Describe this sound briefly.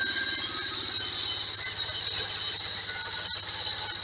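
Band sawmill blade cutting lengthwise through a timber beam, a steady high-pitched squealing whine.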